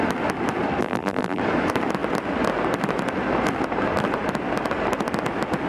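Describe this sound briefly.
Aerial fireworks going off in a dense, unbroken barrage of crackles and bangs.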